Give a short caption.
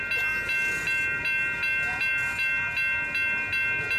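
Double-stack intermodal freight cars rolling past at street level with a steady rumble.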